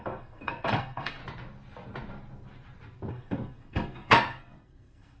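The metal top panel of an RV gas stove is lowered over the burners and seated: a run of metal clatters and knocks, with the loudest sharp clank about four and a half seconds in.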